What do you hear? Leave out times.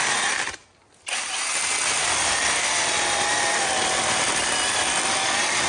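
SeeSii 12-inch 21 V cordless battery chainsaw running, its chain cutting through a dry dead spruce log.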